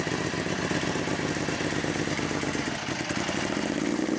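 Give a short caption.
2005 Ducati 999's L-twin engine through open GPR Deeptone mufflers, idling and blipped to high revs, each rev falling back to idle. Four single blips are spread through.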